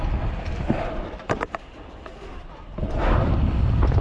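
Stunt scooter wheels rolling on a concrete skatepark surface, with a few sharp clacks a little after half a second in. The rolling noise drops away for about a second near the middle, then comes back loud.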